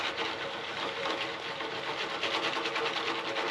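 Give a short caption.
An aluminium foil pan of stovetop popcorn being shaken back and forth over a propane camp-stove burner: a fast, steady rattle and sizzle of kernels and oil in the pan as the corn heats towards popping.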